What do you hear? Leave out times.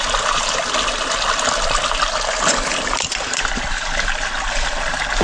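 Water trickling steadily.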